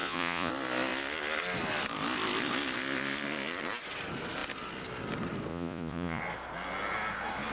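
Dirt bike engines revving as bikes ride past, the pitch repeatedly rising and falling with the throttle. The sound changes abruptly about three and a half seconds in as another bike takes over.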